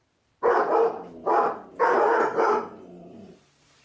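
A pet dog barking, about four barks in quick succession, set off by people out in the street.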